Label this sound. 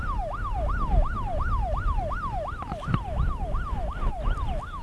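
siren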